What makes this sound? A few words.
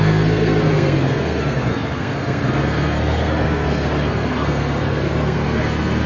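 car engine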